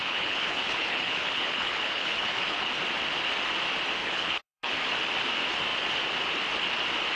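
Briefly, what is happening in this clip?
Steady rushing of river water, an even hiss with no separate splashes or calls.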